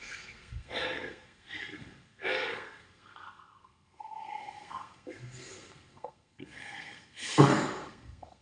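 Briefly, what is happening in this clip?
A man breathing hard and gasping for air while he recovers from a hard workout interval.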